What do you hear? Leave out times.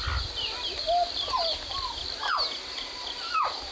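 Chickens calling around the feeding spot with a few short, steeply falling squawks.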